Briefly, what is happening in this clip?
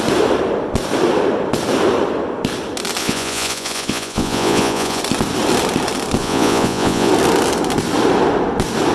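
A 49-shot 500 g firework cake firing: a rapid, near-continuous string of launch thumps and bursting cracks over a constant hissing wash.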